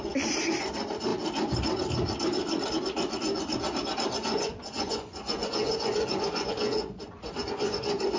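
Equine dental float rasping against a horse's teeth: a continuous rough filing that dips briefly a couple of times. The teeth are being floated, filed down because a horse's teeth keep growing.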